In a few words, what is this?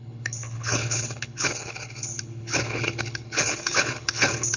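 ferro rod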